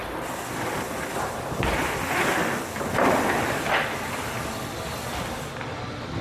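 Mountain bike being ridden over a bike-park course: a steady rolling rush of tyres with a few sharp knocks and rattles from the bike as it hits bumps, the loudest about three seconds in.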